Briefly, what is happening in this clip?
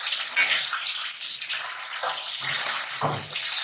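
Beef pieces sizzling in hot oil in a metal karahi as they are fried (bhuna), with a wooden spatula scraping and knocking against the pan while they are stirred.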